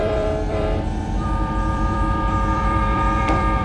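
A steady film-soundtrack drone: several held tones over a deep, continuous rumble, with a higher tone coming in after about a second and a half.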